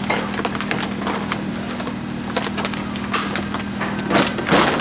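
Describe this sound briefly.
Greenhouse roof covering being handled and fastened into clips: irregular rustles and clicks.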